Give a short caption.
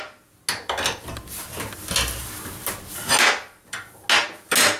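Pipe wrench and flat wrecking bar clanking and scraping against an old bathtub drain flange and the steel tub as the wrench turns the bar to unscrew the flange. The sound comes in irregular clusters of sharp metal knocks, with quieter gaps between.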